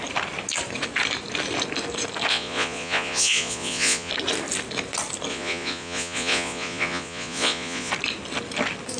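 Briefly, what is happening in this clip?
Close-miked chewing of soft steamed momos (dumplings), with many sharp, irregular wet clicks and smacks of the mouth.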